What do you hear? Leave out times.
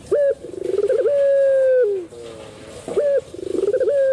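A three-month-old Barbary dove (puter pelung) cooing.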